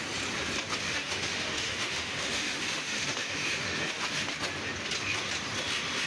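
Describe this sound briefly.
Bangladesh Railway intercity passenger coaches rolling past at close range, a steady rumble with the wheels clacking over rail joints.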